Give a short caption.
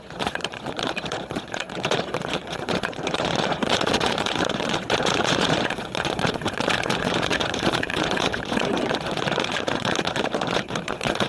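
Specialized Stumpjumper mountain bike rolling over a dirt singletrack, heard from a camera on its frame: tyre noise on dirt and rocks with many rattles and knocks from the bike. It gets louder and quieter by turns, with brief lulls.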